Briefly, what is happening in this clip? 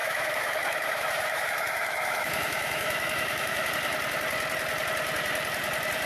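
Kubota RT120 single-cylinder diesel engine on a two-wheel walking tractor, running steadily under load in a rapid, even chatter as the tractor pulls through deep paddy mud.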